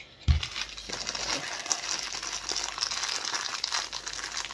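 Black plastic bag around a vinyl figure crinkling as it is handled and squeezed in the hands. There is a dull thump about half a second in.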